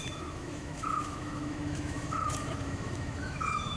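A bird calling one short clear note over and over, about once a second, with fainter answering notes in between.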